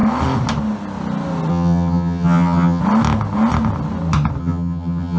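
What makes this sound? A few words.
car exhaust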